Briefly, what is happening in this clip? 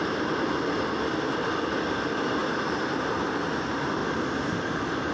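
Daegu Metro Line 2 subway train running at speed through a tunnel, heard from on board: a steady, loud rumble and rush of wheels on rail, with a few faint steady high tones above it.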